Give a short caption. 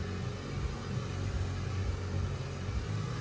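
Hand-held hair dryer blowing steadily while hair is blow-dried.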